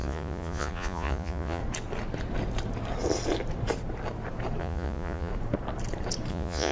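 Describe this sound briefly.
Close-miked eating: a person biting and chewing grilled meat off skewers, with irregular wet smacks and clicks and several louder chewing bursts, over a steady low hum.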